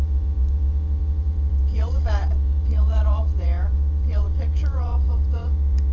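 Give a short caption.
Loud, steady electrical mains hum with a ladder of overtones, a hum fault in the recording itself that drowns out the quiet handwork.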